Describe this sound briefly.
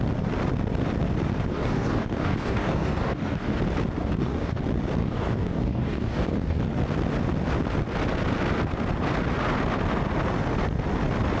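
Heavy wind noise on the microphone over a 200 cc single-cylinder motorcycle engine running steadily at speed, around 70 km/h.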